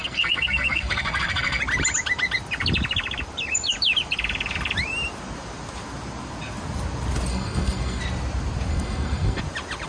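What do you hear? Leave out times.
Pet canaries singing.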